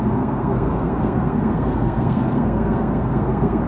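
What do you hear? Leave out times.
Steady in-flight cabin noise of an Airbus A330-300: constant engine and airflow noise at an even level, with a few faint ticks here and there.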